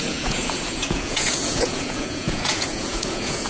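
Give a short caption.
Footsteps crunching on a gritty marl cave floor.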